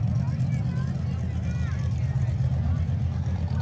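Steady low engine rumble, with people talking over it.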